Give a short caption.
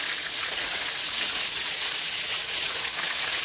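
Hot ghee sizzling with whole spices frying in a kadhai: a steady sizzle with fine crackling throughout.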